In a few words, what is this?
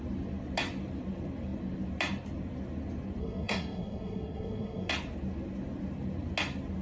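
metronome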